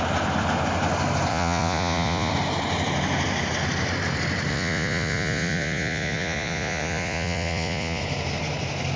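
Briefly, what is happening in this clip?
Combine harvester running steadily while harvesting wheat: a continuous low engine drone with a broad rushing noise over it.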